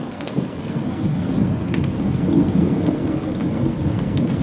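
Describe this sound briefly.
Thunder rumbling in long rolls over steady rain, with scattered sharp ticks of drops. The rumble swells several times.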